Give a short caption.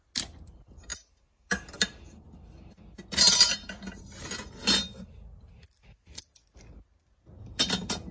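Metallic clinks, knocks and clatter from handling a vacuum brake booster's steel shell and the clamps used to press it together.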